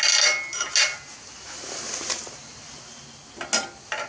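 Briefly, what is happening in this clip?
Metal clinks and knocks as bolts and a small electric winch are handled and set onto a steel mounting plate.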